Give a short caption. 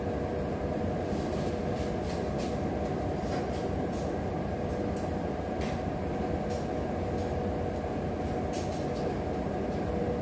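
Steady mechanical room hum, unchanging throughout, with a few constant whining tones in it, and scattered light clicks of chopsticks and a plastic spoon against a plate.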